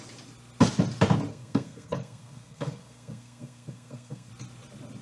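A large drum knocking and bumping on a stage floor as it rolls loose: a few sharp knocks about half a second in, then lighter taps thinning out, over a steady low hum.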